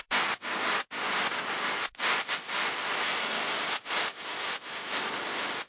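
Steady static-like hiss, broken several times by brief, sudden dropouts.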